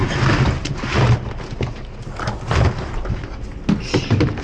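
Hard-shell rolling suitcases being shoved and slid into a bus's underfloor luggage compartment: scraping across the metal-ribbed floor, with several heavy thuds as the cases knock against the floor and each other.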